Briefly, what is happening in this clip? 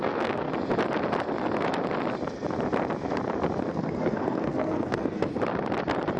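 A Borus SCOUT-PRO XL amphibious all-terrain vehicle running as it drives through shallow water, its engine and churning tracked wheels throwing up spray, with wind on the microphone.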